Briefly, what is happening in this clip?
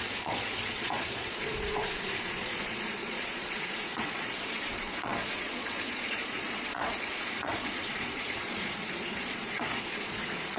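Food deep-frying in hot oil, a steady sizzle.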